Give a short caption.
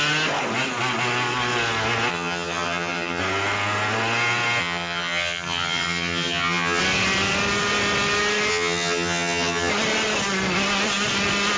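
Racing kart engine revving hard and easing off again and again.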